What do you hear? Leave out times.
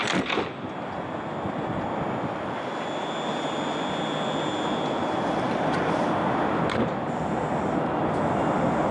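Door-closing warning on a London Northwestern Railway Class 350 Desiro electric train.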